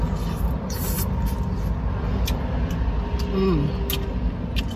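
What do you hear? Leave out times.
Close-up chewing of fried chicken, with scattered sharp mouth clicks and smacks, over the steady low rumble of a car interior.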